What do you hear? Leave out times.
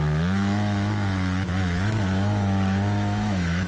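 Honda CR250R's two-stroke single-cylinder engine, revved up and down again and again as the throttle is worked.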